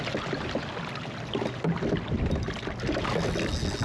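Choppy water lapping against a kayak's hull, with a few light knocks and one sharper click nearly two seconds in.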